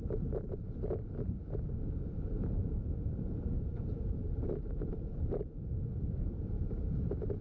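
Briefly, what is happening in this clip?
A vehicle driving along a road, heard as steady low rumble with wind buffeting the camera's microphone.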